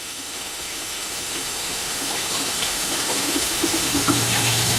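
Water running from a tap into a utility sink, a steady rush that swells over the first second or so and then holds.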